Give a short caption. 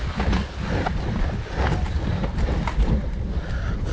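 Wind buffeting the microphone as a mountain bike is ridden at race speed, a steady low rumble with frequent short clicks and rattles from the bike over the rough trail.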